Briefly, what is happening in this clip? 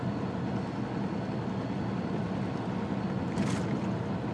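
Semi truck cruising on a highway, heard from inside the cab: a steady diesel engine drone mixed with tyre and road noise.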